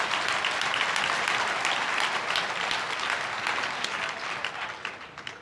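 Audience applauding, a dense patter of clapping that gradually dies away over the last couple of seconds.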